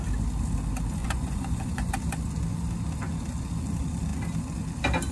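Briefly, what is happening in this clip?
Small clicks and taps of pour-over coffee gear being handled: a paper filter folded, a small metal canister opened and a hand coffee grinder put together.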